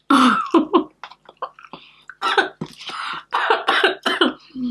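A woman coughing in a run of short, repeated coughs with some throat clearing, while eating a mouthful of food.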